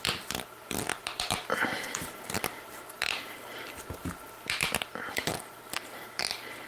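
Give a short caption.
Small 3D-printed plastic parts of a hand pump drill being handled and twisted together: faint, irregular clicks and scrapes as the plastic nut is screwed tight on the shaft.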